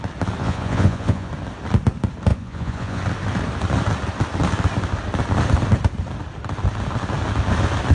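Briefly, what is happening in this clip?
Fireworks: a continuous barrage of aerial shells bursting, with many sharp bangs over a dense, unbroken crackle.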